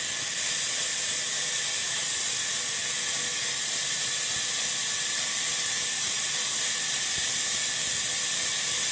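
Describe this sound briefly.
Large sawmill band saw cutting along a teak slab: a steady, loud, high-pitched hiss.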